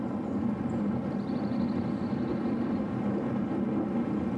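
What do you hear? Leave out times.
Steady rush of wind over a bicycle-mounted camera's microphone, mixed with the road and tyre noise of a road bike riding at speed.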